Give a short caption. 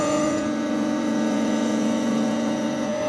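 CNC machine cutting a metal part under coolant.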